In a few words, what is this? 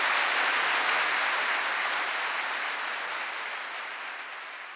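applause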